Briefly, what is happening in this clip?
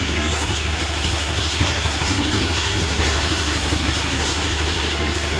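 A steady low hum under a constant even hiss, with no clear rhythm of strokes.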